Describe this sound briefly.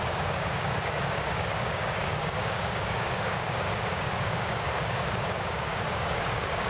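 Steady rush of falling and churning whitewater at Box Canyon Falls, an unbroken noise with no rhythm.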